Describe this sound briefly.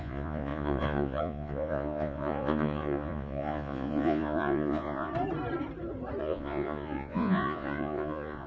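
Several people talking at once: overlapping conversational chatter.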